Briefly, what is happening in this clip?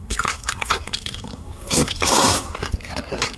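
Close-miked crunching and chewing of crispy fried chicken.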